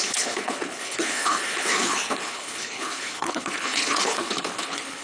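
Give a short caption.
Rabbit gnawing and tearing at a cardboard box: irregular crunching, scraping and clicking of teeth on cardboard, in uneven bursts.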